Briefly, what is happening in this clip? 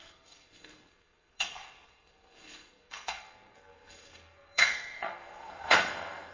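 A spatula clinking and scraping against a bowl while buttercream is scooped into a piping bag.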